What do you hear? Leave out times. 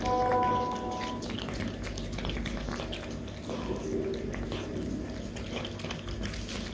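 Two cats eating wet cat food in gravy: faint, close-up chewing, lapping and lip-smacking as a run of small irregular clicks.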